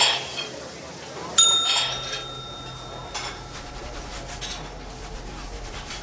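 A diner's order bell is struck once about a second in, and its ring fades over two seconds or so. Light clinks of kitchenware and a low hum sound behind it.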